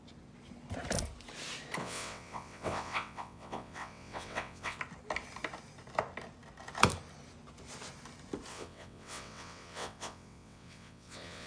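Irregular small clicks, taps and scrapes of a metal pick and gloved hands working in the plastic brush-roll cavity of an upturned Shark Ion RV700 robot vacuum, picking out matted hair and debris. One sharper knock about six and a half seconds in.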